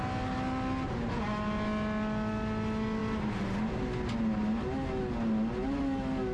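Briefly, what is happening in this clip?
Honda Integra race car's four-cylinder engine heard from inside the cabin, running hard at high revs with its pitch climbing slowly through long pulls.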